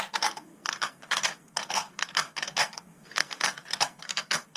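Metal busbars and terminal hardware clinking against the terminal studs of a row of LiFePO4 battery cells as they are fitted by hand: a quick, irregular run of sharp metallic clicks.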